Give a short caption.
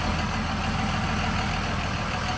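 Cummins 5.9-litre inline-six diesel engine of a 2001 Dodge Ram 2500 pickup idling steadily.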